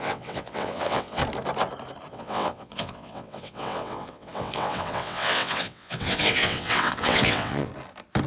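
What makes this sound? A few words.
plastic packaging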